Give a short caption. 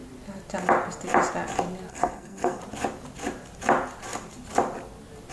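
Kitchen knife chopping garlic cloves on a plastic cutting board.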